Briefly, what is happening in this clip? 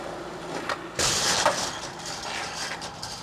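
Skateboard wheels rolling on concrete.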